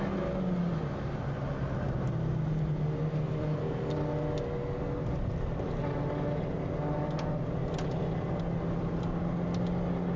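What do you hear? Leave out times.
Supercharged 1.6-litre four-cylinder engine of a 2003 Mini Cooper S (R53) running hard on a race track, heard from inside the cabin.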